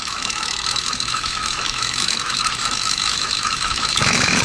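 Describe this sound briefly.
Two-stroke motorized-bicycle engine fitted with a speed carburetor and stock intake.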